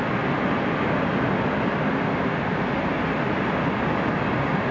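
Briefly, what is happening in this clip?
Freight train of open hopper wagons rolling past, a steady loud rumble of steel wheels on the rails that holds throughout.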